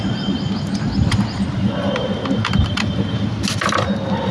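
Light clicks and knocks of a plastic toy RC jeep being handled, a few scattered taps with the loudest one nearly four seconds in.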